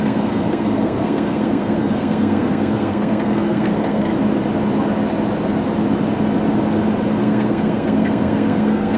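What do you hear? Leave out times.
Steady cabin noise of a jet airliner on final approach, heard inside the cabin by the wing: engine and airflow drone with a low hum and a few faint steady tones, unchanging until just before touchdown.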